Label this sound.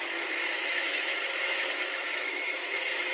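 bench grinder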